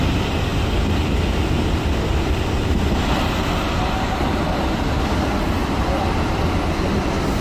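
Steady low rumble of bus-terminal background noise, with no distinct events standing out.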